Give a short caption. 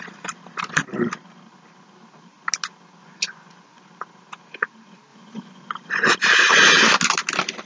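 A person biting into and chewing a fast-food sandwich close to the microphone: wet mouth clicks and smacks scattered throughout, with a few louder noisy bursts.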